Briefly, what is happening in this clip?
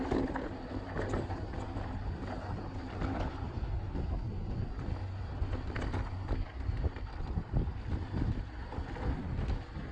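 Mountain bike rolling fast down a dry dirt and gravel track: steady tyre rumble with the bike rattling and knocking over the rough surface.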